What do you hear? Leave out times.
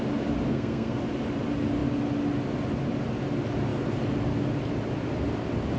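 An R160 subway car running through a tunnel, heard from inside the car: steady rumble of wheels on track with a low, even motor hum.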